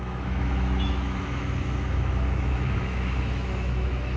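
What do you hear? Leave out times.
A steady engine drone.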